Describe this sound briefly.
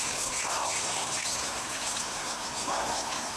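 Mute swan grazing.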